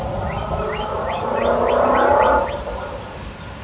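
A bird chirping: a quick run of about eight short rising chirps in the first three seconds, over a faint low rumble. A louder noisy swell rises and falls in the middle of the run.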